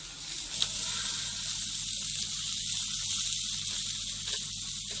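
Meat skewers sizzling over a charcoal grill: a steady hiss with a single sharp crackle about a second in.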